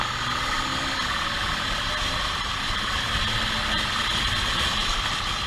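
Motorcycle engine running at speed under heavy wind rush on the bike-mounted microphone, its pitch rising and falling as the rider works the throttle.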